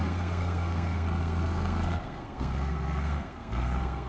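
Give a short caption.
Heavy diesel construction-machine engine running, dump truck or bulldozer.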